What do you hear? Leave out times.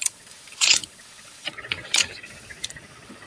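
Irregular sharp clicks and knocks of a 12-gauge shotgun being handled, metal parts clacking.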